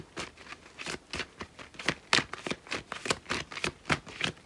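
A deck of oracle cards being shuffled by hand: an irregular run of short, crisp card clicks, several a second.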